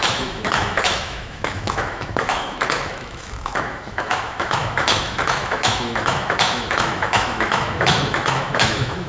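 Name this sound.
table tennis ball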